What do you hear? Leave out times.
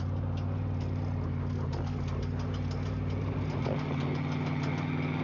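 Chevrolet Tahoe's engine running under load up a loose dirt hill, with a rapid run of sharp clinks from the front end as the spinning wheels hop. The Tahoe has an open front differential and no locker, so the wheels spin out of control and the suspension bounces.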